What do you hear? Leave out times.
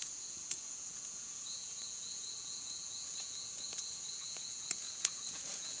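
Crickets or similar insects trilling: one high continuous trill.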